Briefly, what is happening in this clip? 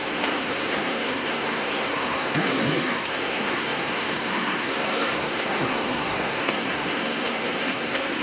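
A steady, even hiss-like whir at about the level of speech.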